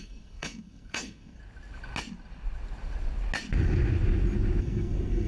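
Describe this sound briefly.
Shotgun shots at flushing pheasants.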